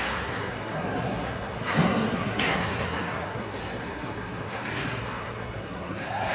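Ice hockey play in an arena: one heavy thud about one and a half seconds in, with several short scraping sounds around it.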